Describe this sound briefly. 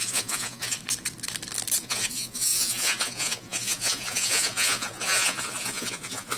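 Foil wrapper of a Panini basketball card pack crinkling and tearing as it is ripped open by hand.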